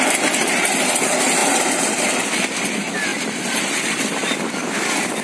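Violent squall wind, a loud, steady rushing noise.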